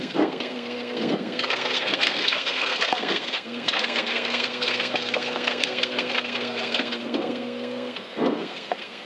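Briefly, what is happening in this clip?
Volvo 940 rally car's engine heard from inside the cabin under hard acceleration on a gravel stage. Its pitch climbs and drops repeatedly with gear changes and corners. Loose gravel crackles and clatters against the tyres and underbody throughout.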